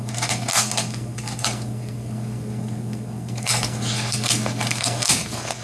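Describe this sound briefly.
Plastic 3x3 Rubik's Cube turned by hand: irregular clicks as the layers are twisted.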